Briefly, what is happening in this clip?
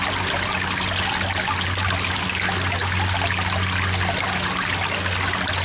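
Shallow stream trickling steadily, with a low steady hum underneath.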